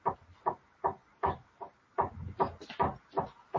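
A run of soft, short knocks and taps, about two or three a second, from someone moving about and handling things in the room.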